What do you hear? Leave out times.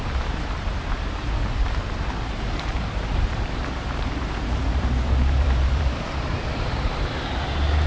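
Steady rain hissing on grass and a wet path.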